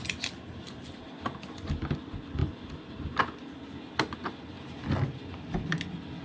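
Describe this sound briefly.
Handling noise from a portable fridge/freezer.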